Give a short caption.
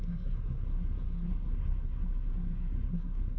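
A four-wheel drive's engine running at low, steady revs with a deep drone while the vehicle drives slowly through a shallow river crossing.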